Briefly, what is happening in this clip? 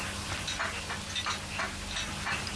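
Ross Yoke low temperature Stirling engine running on the heat of a mug of hot water.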